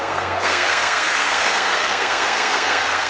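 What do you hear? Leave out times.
TimberPro TB630 forestry carrier's diesel engine running under load while its Risley mulcher head grinds into standing trees.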